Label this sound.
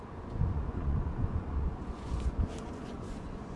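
wind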